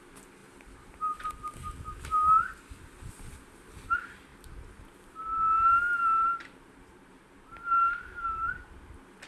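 A person whistling four short phrases. The longest lasts about a second, and some waver or slide upward at the end. Low rustling and handling noise runs underneath.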